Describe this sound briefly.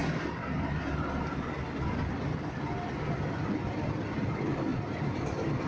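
CC 201 diesel-electric locomotive passing close by with its engine running in a heavy low rumble and its wheels clicking over rail joints.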